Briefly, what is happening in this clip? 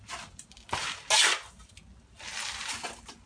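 Mason's trowel scraping cement mortar along the joints of a concrete hollow block wall, in repeated short irregular strokes with a couple of longer drawn scrapes.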